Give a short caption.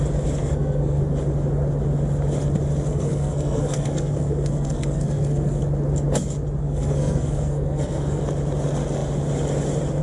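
Steady low engine drone, with the rustle and crinkle of nylon tent fabric being pulled out of its stuff sack and spread on the ground.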